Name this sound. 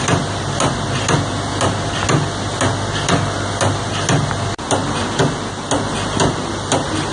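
pendulum clock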